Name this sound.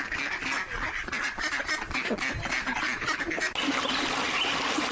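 duck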